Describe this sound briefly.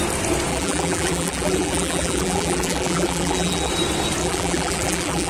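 Aquarium water running steadily: a continuous splashing trickle of water into a fish tank.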